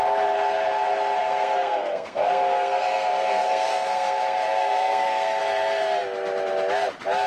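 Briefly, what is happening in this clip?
Steam locomotive's chime whistle sounding a chord of several notes in long, near-continuous blasts, each cut short by a brief dip in pitch as it closes.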